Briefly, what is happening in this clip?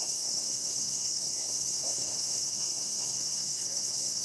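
Loud, continuous chorus of summer insects: a steady high-pitched buzzing drone.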